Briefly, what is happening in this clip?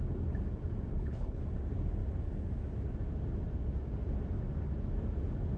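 A car cruising on a highway: steady low tyre-and-road rumble with engine drone, and a few faint clicks scattered through it.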